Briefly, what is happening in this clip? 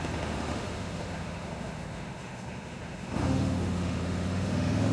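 2017 Harley-Davidson Street Glide Special's Milwaukee-Eight 107 V-twin running at low revs.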